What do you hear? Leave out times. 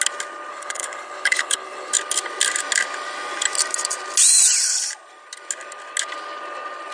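Hand-tool work on a workpiece.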